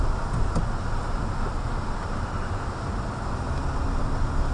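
A vehicle's engine and tyres rolling slowly over a gravel track, a steady low noise heard from inside the vehicle.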